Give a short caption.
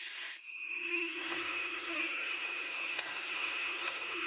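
Small metal clicks and taps as a screwdriver pries at the hub of a toy truck's wheel and the wheel parts come off.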